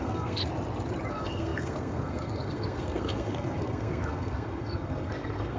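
A steady low rumble as an electric bike rolls along a gravel trail, with many short bird chirps and whistles over it.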